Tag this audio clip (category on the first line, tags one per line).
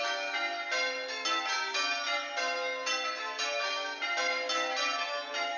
Soundscapes > Urban
outdoor
field-recording
church
ringing
bells